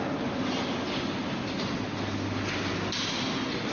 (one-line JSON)
{"title": "Voyer Erdgeschoss, NAWI Salzburg, Austria - Voyer Erdgeschoss", "date": "2012-11-13 10:42:00", "latitude": "47.79", "longitude": "13.06", "altitude": "425", "timezone": "Europe/Vienna"}